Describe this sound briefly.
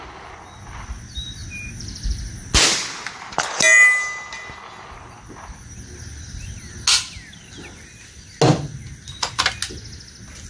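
Ruger 10/22 .22LR rifle shots.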